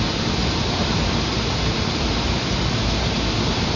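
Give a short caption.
Zund G3 flatbed cutter running as it cuts adhesive vinyl.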